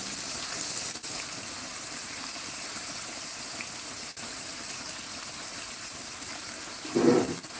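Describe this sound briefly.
Breaded chicken pieces deep-frying in hot oil in a frying pan: a steady, high crackling sizzle.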